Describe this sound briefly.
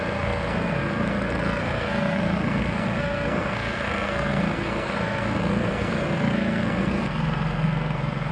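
Small outboard motor running steadily, pushing the skiff along at trolling speed, with water rushing along the hull.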